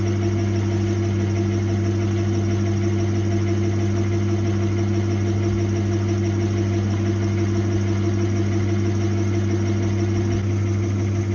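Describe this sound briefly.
Metal lathe running at a steady speed, its chuck spinning: an even motor hum that holds one pitch throughout.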